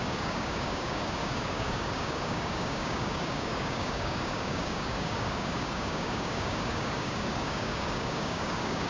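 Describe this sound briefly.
Waterfall of white water rushing steadily through a rocky gorge: a loud, even rush of water.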